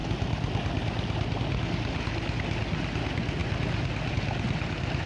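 Tube well water gushing from the discharge pipe and splashing into a brick tank. Beneath it the pump's drive runs with a steady, even low drone.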